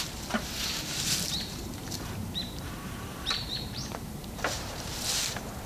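Soft rustling and two sharp clicks, from someone moving about and handling things at an open car door. Small birds give a few short, high chirps in between.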